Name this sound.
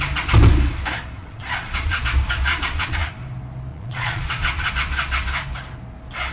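motorcycle starter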